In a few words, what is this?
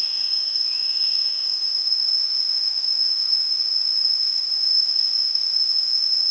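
insects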